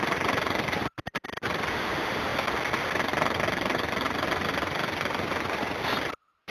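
Steady engine and road rumble of a vehicle, heard from inside its cab. It cuts out briefly about a second in and drops away near the end.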